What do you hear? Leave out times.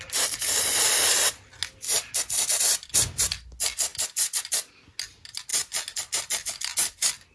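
Aerosol can of gold spray paint hissing onto metal cabinet handles.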